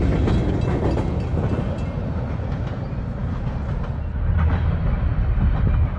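Freight train of tank cars rolling past: wheels clattering over the rail joints for the first second or so, then a lower rumble as the train moves away.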